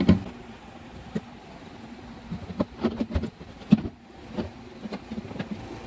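Scattered clicks and knocks of a screwdriver tightening a solar panel wire into a charge controller's screw terminal, and of the panel cable being handled, loudest near the start and again about two and a half to three and a half seconds in.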